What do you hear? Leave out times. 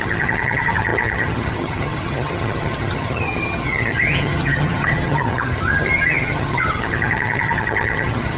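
Wild birds singing throughout, with whistled up-and-down notes and short trills.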